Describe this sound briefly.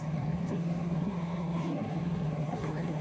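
Interior running noise of a Class 313 electric multiple unit travelling at speed.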